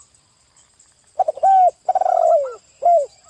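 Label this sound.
dove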